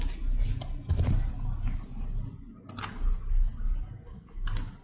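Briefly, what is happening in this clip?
Computer keyboard and mouse clicks: a scattering of separate, irregular taps while a value is typed into a form field.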